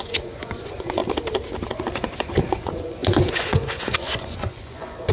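Fingers handling and tapping a small plastic slime tub and its lid: faint scattered clicks and taps, with a brief cluster of louder taps about three seconds in.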